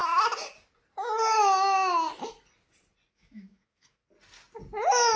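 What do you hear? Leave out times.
A baby vocalizing.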